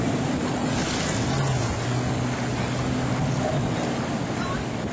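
Jet ski engines running steadily at speed, a constant drone mixed with rushing water and wind noise.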